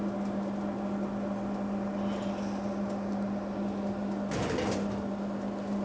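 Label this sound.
welder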